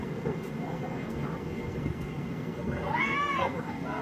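A steady low drone, typical of the electric blower that keeps an inflatable bouncy castle inflated. About three seconds in, one high cry rises and then falls.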